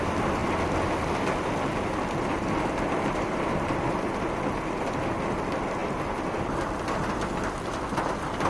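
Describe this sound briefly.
Heavy rain pouring steadily onto a wet road.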